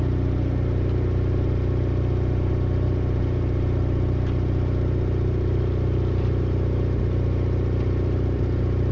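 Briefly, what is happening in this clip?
Case 1816C skid steer's gasoline engine running steadily on half choke, which keeps it from stalling.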